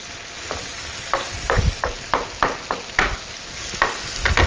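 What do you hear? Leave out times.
Chef's knife chopping mozzarella into small cubes on a wooden cutting board: about a dozen sharp, irregular knocks of the blade on the board. Under them, a steady sizzle of food frying in pans.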